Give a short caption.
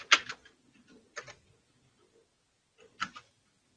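Computer keyboard typing.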